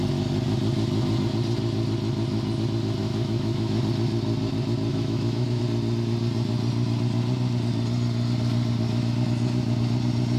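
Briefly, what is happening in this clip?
Racing sport motorcycle's engine running at a steady fast idle.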